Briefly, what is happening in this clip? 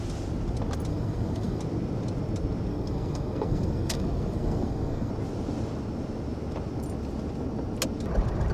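Car driving, heard from inside the cabin: a steady low engine and road hum.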